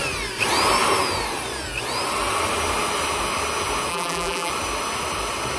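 Bosch PBH 160 R rotary hammer drill running unloaded in the air: its motor whine climbs and sags in the first two seconds as the trigger is worked, then climbs again about two seconds in and holds steady at full speed.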